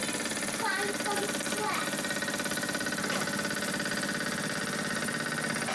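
Jensen #60 toy steam engine running steadily, a fast, even rhythm of exhaust beats as it drives a line shaft and small model workshop machines through spring-wire belts.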